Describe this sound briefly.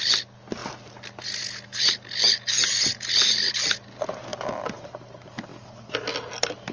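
Vintage Tamiya Hornet RC car's servo and electric drive being blipped on the bench. About half way in comes a rapid string of roughly a dozen short mechanical whirs.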